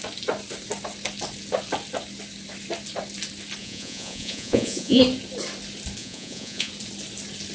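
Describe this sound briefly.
Pork belly slices sizzling on an electric grill plate: a steady soft hiss.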